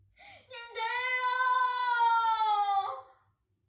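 A woman's voice lets out one long, high, wailing cry, held on nearly one pitch for about two seconds. It dips slightly at the end and breaks off. A short sharp intake of breath comes just before it.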